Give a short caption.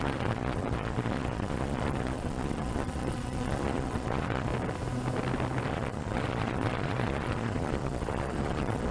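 Camera drone's propellers and motors buzzing steadily in flight, with wind noise on the microphone.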